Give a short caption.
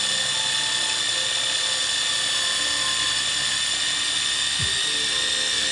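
Cordless impact driver running a self-drilling screw into half-inch steel plate: a steady motor whine that slowly sags in pitch as the drill point cuts.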